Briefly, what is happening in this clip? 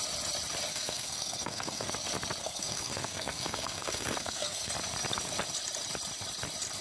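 Hand-pulled chain block lowering a submersible pump's pipe into a borewell, its chain rattling and clicking steadily through the block, over a constant background noise.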